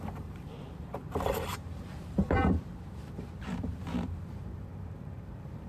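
Handling noises while a caught bass is being measured on a boat deck: a brief scraping rustle, then one sharp knock about two and a half seconds in, the loudest sound, and two softer knocks a little later.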